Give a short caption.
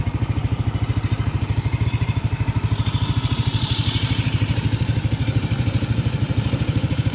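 Yamaha NMAX 155's single-cylinder four-stroke engine idling steadily through an MT8 Racing aftermarket exhaust, a constant even hum with no revving.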